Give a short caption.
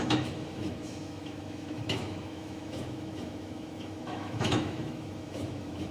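Band saw blade sharpening machine running: a steady motor hum from the grinding head.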